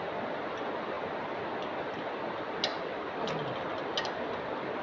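Steady hiss of falling rain, with a few sharp ticks about two and a half, three and a half and four seconds in.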